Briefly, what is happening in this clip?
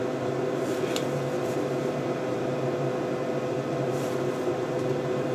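Steady hum and fan noise from running bench test equipment.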